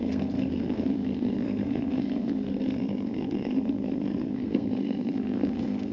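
Steady low hum, with the faint scratching of a felt-tip permanent marker drawing on paper over it.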